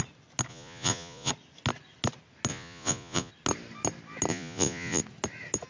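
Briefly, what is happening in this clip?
Hammer blows on a peg driven into dry ground.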